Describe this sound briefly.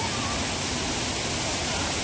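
Waterfall cascading down rock into a plunge pool: a steady, even rush of falling water.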